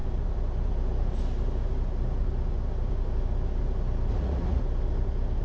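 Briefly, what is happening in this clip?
A semi truck's diesel engine running with a steady low rumble, heard from inside the cab as the truck moves slowly.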